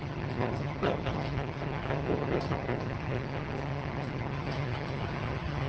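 Inside a moving Laos–China Railway passenger train: the steady rumble of the carriage running along the track, with a few light knocks.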